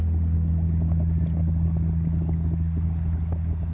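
A steady low hum of a few fixed low tones, under a faint crackling, rushing noise.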